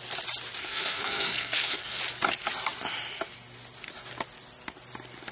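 A person eating ramen noodles with a utensil: noisy slurping and mouth sounds, with a few sharp clicks about two seconds in, then quieter.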